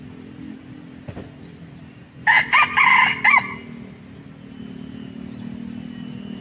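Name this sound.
rooster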